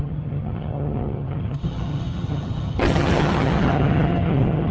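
Explosive cutting charges detonating on a steel bridge truss in a controlled demolition. A low rumble comes first, then a sharp crack about 1.5 s in, and about three seconds in a loud blast that carries on as a sustained roar and rumble.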